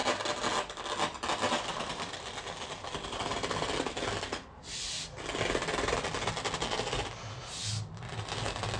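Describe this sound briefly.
A blade cutting through the backing of an artificial grass mat along a wooden straight-edge: repeated scratchy slicing strokes broken by short pauses.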